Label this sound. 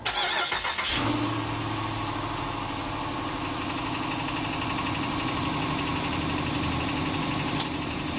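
truck engine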